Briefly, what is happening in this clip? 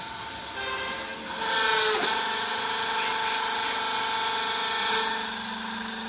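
Interlocking clay brick making machine running, its hydraulic pump giving a steady whine of several held tones.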